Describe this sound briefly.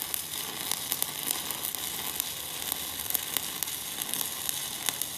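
Stick-welding (SMAW) arc burning a coated electrode at about 125 amps.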